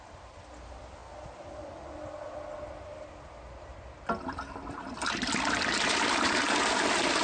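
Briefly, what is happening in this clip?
A 1939 Bolding three-gallon automatic urinal cistern flushing on its own.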